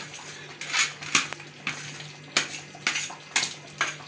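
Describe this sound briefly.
Metal ladle clinking and tapping against a metal stew pot and a plastic colander as chopped leaves are knocked and stirred into the stew. The taps come in quick runs and scattered single knocks.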